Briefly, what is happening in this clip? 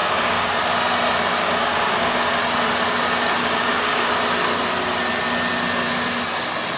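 Iseki ER470 combine harvester running steadily while it harvests rice.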